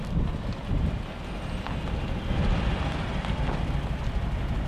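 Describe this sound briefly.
Wind gusting and rumbling on the microphone.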